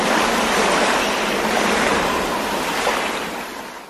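Sea surf washing over rocks: a steady rush of water that fades out toward the end.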